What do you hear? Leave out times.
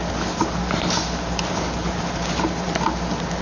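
Scattered light clicks and taps of fingers handling small screws at a Panasonic Toughbook CF-30's lid hinges, over a faint steady hum.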